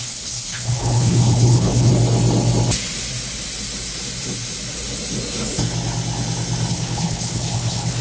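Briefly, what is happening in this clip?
Airbrush spraying pink paint onto sneaker leather.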